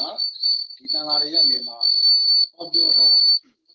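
A steady, high-pitched single tone whistles over a man speaking in short phrases, and fades out just before the end.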